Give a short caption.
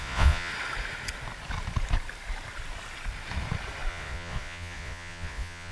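A spinning reel being cranked on the retrieve, under wind on the microphone that gives irregular low thumps.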